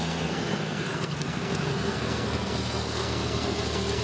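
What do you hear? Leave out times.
Farm tractor engines driving past one after another.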